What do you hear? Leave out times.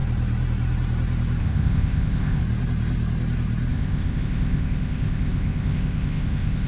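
2011 Suzuki GSR750's inline-four engine idling steadily through an aftermarket Remus exhaust, a deep, even rumble with no revving.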